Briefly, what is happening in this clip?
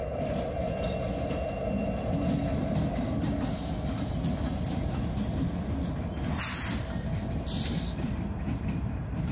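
Norfolk Southern freight train rolling past, a steady loud rumble of steel wheels on rail with some clickety-clack.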